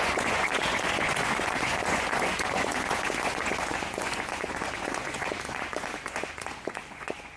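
Audience applauding, the clapping thinning and fading away to silence near the end.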